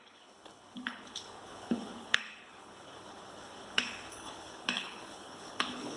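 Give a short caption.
Plastic RO pre-filter housing bowl and its spun cartridge being handled: about eight sharp, irregularly spaced clicks and taps of hard plastic.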